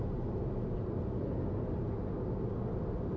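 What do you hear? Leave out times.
Heavy tyre road noise inside a Honda S660's cabin at highway speed: a loud, steady low rumble.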